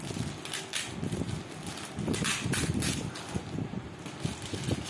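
Clear plastic poly bag crinkling as hands open it, in a few short rustles about half a second in and again around two to two and a half seconds in, over a steady low rumble.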